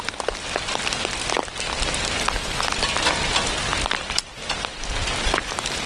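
Hail falling with rain: hailstones strike nearby surfaces in many irregular sharp clicks over a steady hiss.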